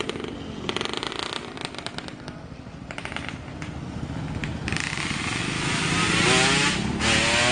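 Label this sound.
truck engine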